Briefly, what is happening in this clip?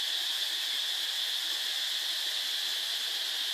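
Steady, even high-pitched hiss throughout, with three faint, short kitten mews.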